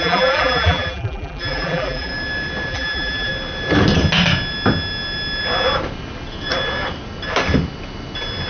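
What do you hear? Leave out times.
Traxxas Summit RC truck's electric motor and drivetrain whining in short throttle bursts, sometimes rising in pitch, as it climbs a pile of firewood. Several sharp knocks from the tyres and chassis striking the logs.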